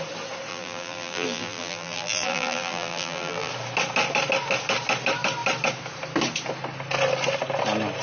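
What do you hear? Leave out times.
Metal clattering and clinking.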